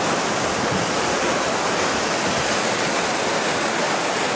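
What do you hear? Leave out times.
Horcones River water rushing over rocks and small waterfalls: a steady, even rush that never lets up.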